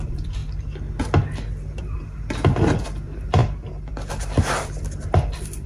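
Sliced red onion rings being slid off a plastic cutting board onto rice in a pan: about five sharp taps with soft scraping between them, over a steady low hum.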